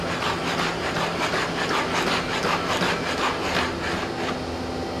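Boston Dynamics Spot robot dog walking on a hard floor: a rhythmic rasping whir from its leg motors with each step, dying away about four and a half seconds in, over a steady low hum.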